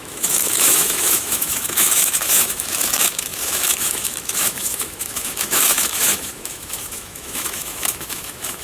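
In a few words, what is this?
leaf rustling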